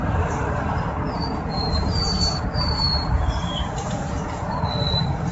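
Small sir-sir songbirds, the adult pair at a nest, calling: a string of short, thin, high notes, each slurring slightly downward, about seven of them, starting about a second in.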